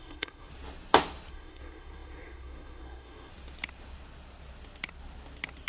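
Computer mouse clicks: about half a dozen short, sharp clicks spread out, bunched toward the end, with one louder thump about a second in, over a steady low hum.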